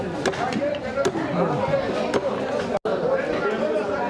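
Sharp chopping strikes of a blade on a fish being scaled and cut, about one a second, over steady chatter of voices. The sound breaks off for an instant about three seconds in.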